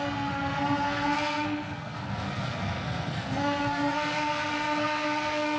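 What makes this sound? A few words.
steam whistle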